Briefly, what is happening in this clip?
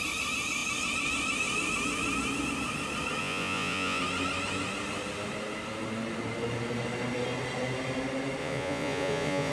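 Siemens Desiro City Class 700 electric multiple unit pulling away and accelerating. Its traction motor whine rises slowly in pitch as several layered tones over the steady running rumble of the train.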